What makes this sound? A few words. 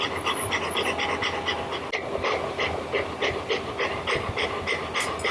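dog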